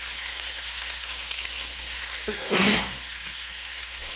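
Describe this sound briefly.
Oil-marinated New York strip steaks sizzling on a George Foreman electric grill plate right after being flipped, a steady hiss that eases a little.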